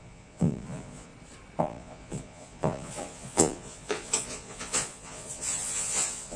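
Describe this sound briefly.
Wooden spoon stirring soup in a stainless steel pot.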